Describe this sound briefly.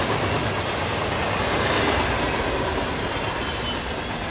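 Freight cars of a manifest train rolling past: a steady rumble of steel wheels with clickety-clack over the rail joints, swelling and easing as boxcars and covered hoppers go by.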